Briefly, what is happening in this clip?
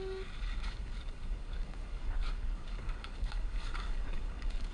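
Wind buffeting the microphone out on open water, a steady low rumble, with scattered small ticks and splashes.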